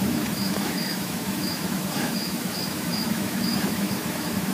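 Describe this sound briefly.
Crickets chirping faintly in a steady run of evenly spaced high chirps, over a low murmur.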